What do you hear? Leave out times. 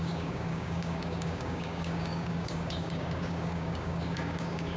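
A handheld shaker being shaken and tapped over fish fillets on a plastic cutting board.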